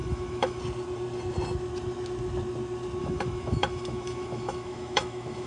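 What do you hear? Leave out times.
Worn lower ball joint knocking a few times as the suspension arm is levered upward with a bar: the play in the joint is the sign that the ball joint is loose and needs replacing. A steady low hum runs underneath.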